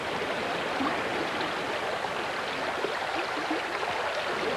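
River water rushing steadily over rocks in the white-water run below a weir.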